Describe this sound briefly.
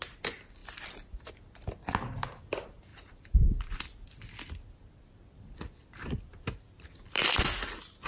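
Hands handling small plastic slime containers.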